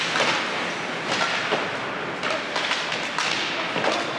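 Ice hockey play: skate blades scraping the ice under scattered, irregular sharp clacks and thuds of sticks and puck.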